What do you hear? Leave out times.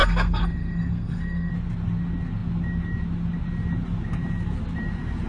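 A Cat skid steer's engine running with a deep rumble.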